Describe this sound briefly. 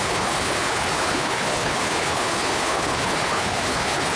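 Steady rain falling, an even hiss of drops.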